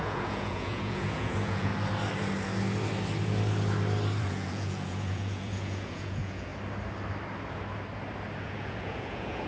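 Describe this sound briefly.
Jet engines of an Airbus A330 (Rolls-Royce Trent 772B) on final approach.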